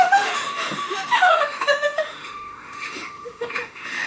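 Women laughing in short fits, dying down about halfway through and picking up again near the end.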